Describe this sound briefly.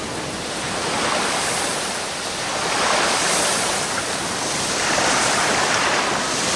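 Sea waves washing onto a beach.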